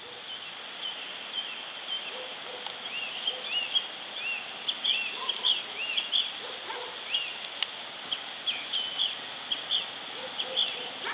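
Birds chirping: many short, high chirps at an irregular pace, several a second.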